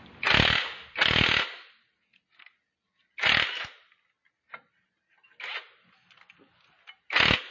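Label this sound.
power tool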